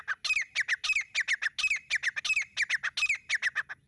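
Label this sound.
francolin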